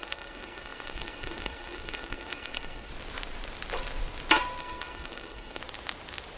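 Small wad of toilet paper burning on the ground with faint, irregular crackling. About four and a half seconds in comes a light metallic clink that rings on briefly.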